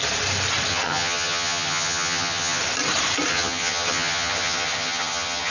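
Ground masala paste sizzling in hot oil with fried onions in a black iron kadai, while a metal spatula scrapes and stirs it in a few short strokes.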